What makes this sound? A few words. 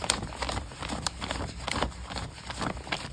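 banknotes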